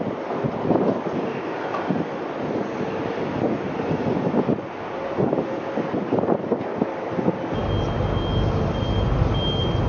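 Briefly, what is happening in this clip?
Heavy construction machinery at work across a large site: engines running with scattered knocks and clanks in the first part.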